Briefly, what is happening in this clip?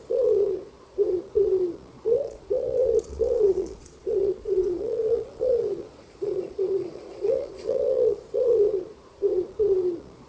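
A pigeon cooing over and over, low falling coos following one another in quick succession.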